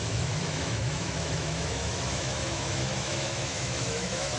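Two drag racing cars' V8 engines revving hard during burnouts at the starting line, the pitch rising and falling unevenly throughout.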